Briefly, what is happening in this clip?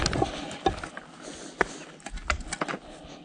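A hiker's footsteps crunching over a stony dirt trail, with irregular sharp clicks of walking sticks striking rock.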